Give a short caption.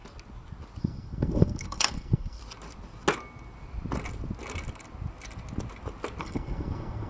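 Wooden pallet being taken apart with a steel lever-type pallet breaker: deck boards levered up off their nails with cracks and creaks, and freed boards clattering down onto the pallet and paving slabs. An irregular string of sharp knocks and cracks with quieter gaps between.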